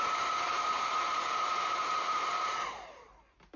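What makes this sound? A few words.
dryer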